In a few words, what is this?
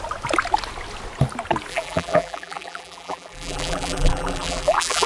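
water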